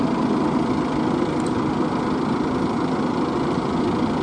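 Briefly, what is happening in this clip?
Seagrave fire engine's diesel idling steadily in the firehouse bay.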